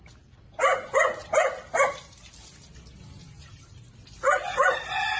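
Small dog barking: four quick sharp barks about half a second in, then two more near the end, followed by a longer drawn-out call.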